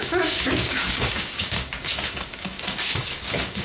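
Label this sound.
puppy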